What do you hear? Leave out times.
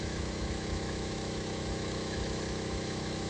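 DJI Agras T30 spray drone's rotors humming steadily in flight while spraying.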